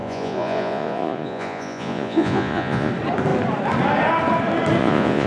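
Game sound of a basketball game in a gym: the ball bouncing, sneakers squeaking on the hardwood court, and players and spectators calling out, echoing in the large hall. A sharp knock stands out about two seconds in.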